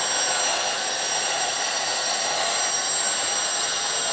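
LESU 1/14 hydraulic RC excavator's drive running as the upper body swings round, a steady high whine with a hiss.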